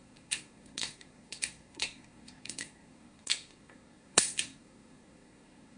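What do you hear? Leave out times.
Smith & Wesson Model 620 revolver's action being worked by hand: about fifteen sharp metallic clicks of the hammer cocking and the trigger dry-firing, irregularly spaced, some in quick pairs.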